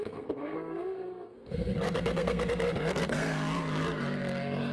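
High-revving race engines at a drag start line. First the 2JZ-powered Toyota Supra's revs rise and fall just after its burnout. Then, after a sudden change about one and a half seconds in, the Aprilia RSV4 superbike's V4 is held at high revs and blipped up and down while staged.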